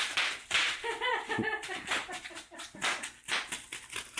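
Bubble wrap popping under a toddler's bare feet as he runs across it: a quick, irregular string of sharp pops and crackles.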